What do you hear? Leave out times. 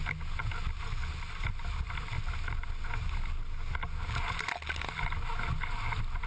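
Slalom windsurf board planing fast over choppy water: a steady rush of water and wind, broken by frequent short slaps of the board on the chop.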